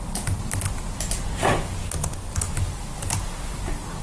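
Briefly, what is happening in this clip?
Computer keyboard and mouse clicks: scattered single taps.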